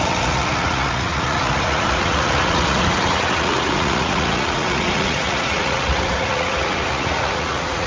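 Steady engine noise with a low hum.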